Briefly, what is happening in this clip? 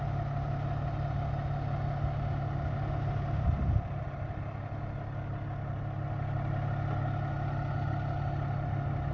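Heavy diesel truck engine running with a steady drone.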